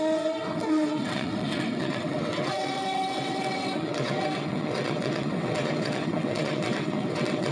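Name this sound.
passenger train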